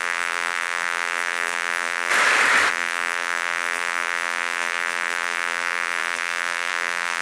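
A large audience applauding, a dense steady clapping that holds throughout.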